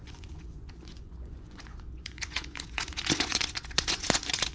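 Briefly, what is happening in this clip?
Cellophane wrappers of trading-card cello packs being torn open and crinkled, in three long bouts with quieter pauses between.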